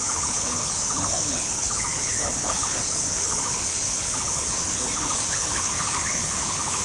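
Forest insects droning steadily at a high pitch, with faint scattered bird chirps and calls.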